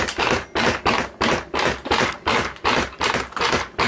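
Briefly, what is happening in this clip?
Rapid rattling and knocking on a locked glass-paned door, a quick run of clicks and knocks.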